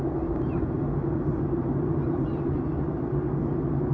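Airliner cabin noise heard inside the cabin: a steady drone of engines and rushing air with a constant low hum.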